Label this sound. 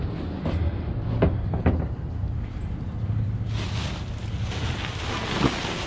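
plastic bag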